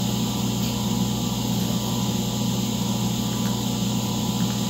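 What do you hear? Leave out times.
Steady low room hum with a few sharp clicks as pet rats feed from a ceramic bowl in a wire cage.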